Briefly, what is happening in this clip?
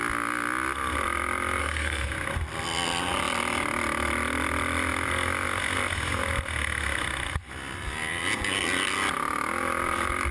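Race quad's engine running hard under a rider, its pitch rising and falling as it revs, with several sudden brief drops in the sound.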